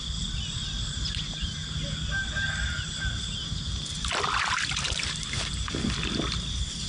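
Insects calling steadily in a flooded rice field. About three and a half seconds in, a hand sloshes and splashes in the shallow paddy water several times, the loudest sound here, with a single sharp click earlier on.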